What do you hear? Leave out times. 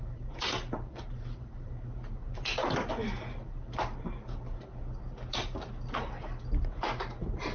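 Playing cards being thrown one at a time.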